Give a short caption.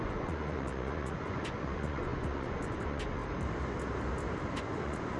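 Steady rushing of a large waterfall, Niagara's American Falls, a dense low roar of falling water. Many faint, short high ticks are scattered over it.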